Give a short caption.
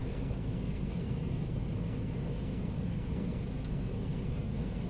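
John Deere 9570 combine harvesting corn, heard from inside its cab: the engine and threshing machinery run under load as a loud, steady drone with a few constant humming tones.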